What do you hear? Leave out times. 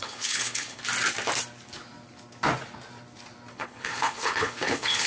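Cardboard Magic: The Gathering collector booster box opened by hand and its foil booster packs slid out: bursts of rustling and scraping.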